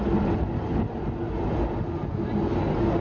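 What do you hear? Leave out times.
TEM18DM shunting diesel locomotive standing still with its diesel engine idling: a steady low running hum.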